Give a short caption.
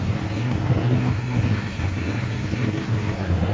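Steady low rumbling noise of wind buffeting a phone's microphone outdoors, with no speech.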